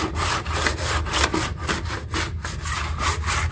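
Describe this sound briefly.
Hand sanding hardened fiberglass body filler on a sheet-metal rocker panel.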